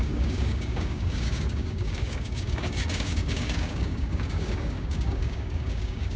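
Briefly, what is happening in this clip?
Passenger train rolling over jointed track, heard on board: a steady heavy rumble with irregular clicks and clunks of the steel wheels.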